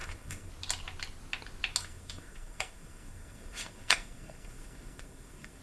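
Light clicks and taps of hands handling the plastic body of a PepperBall Lifelite Mobile launcher, scattered and irregular, with the sharpest click about three and a half seconds in.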